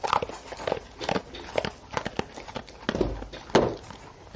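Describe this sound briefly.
Old English Sheepdog eating dry kibble from a stainless steel bowl: irregular crunching and chewing, with kibble and muzzle clinking against the metal.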